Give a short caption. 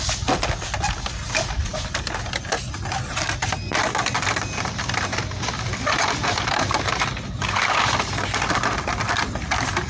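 Hot Wheels blister cards clacking and rustling as they are flipped through on a metal peg hook, in irregular clicks and scrapes, over a low steady hum.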